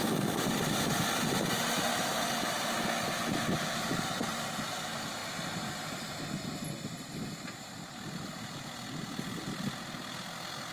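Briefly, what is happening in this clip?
New Holland farm tractor's diesel engine running steadily under load as it tows a seed drill.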